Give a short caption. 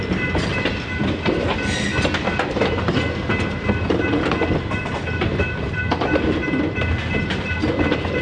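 A train passing close by with continuous rolling noise and a steady high whine.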